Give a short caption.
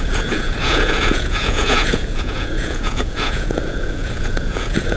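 Footsteps through dry leaf litter, with clothing and gear rustling close to the microphone and a few sharp knocks.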